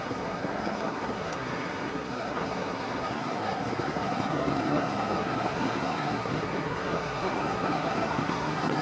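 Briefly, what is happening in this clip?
Yamaha XV750's air-cooled V-twin engine running steadily under way, buried in heavy wind and road noise on a bike-mounted camera. Its pitch drifts gently up and down with the throttle.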